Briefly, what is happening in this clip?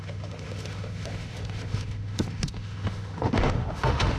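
Electric trolling motor humming steadily, with a few knocks against the boat.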